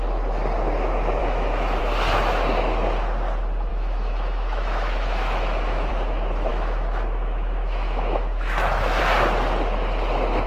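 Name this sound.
sea waves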